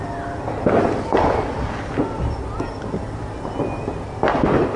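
Aerial fireworks shells bursting: two sharp bangs about half a second in, then two more about four seconds in, each trailing off.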